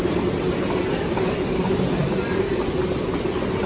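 Steady low rumble with a constant droning hum, typical of an underground airport people-mover station: train and machinery noise, no single event standing out.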